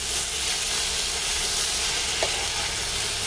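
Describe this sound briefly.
Chicken and vegetables sizzling steadily in a nonstick frying pan as they are stir-fried, with the spatula clicking and scraping against the pan now and then.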